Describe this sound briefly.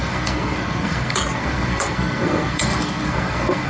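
Metal spoon clinking against a glass bowl while scooping out the last of the food.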